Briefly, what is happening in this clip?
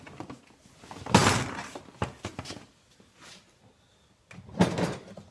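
Hard plastic stacking toolboxes (Husky Connect) being unlatched, lifted off and set down.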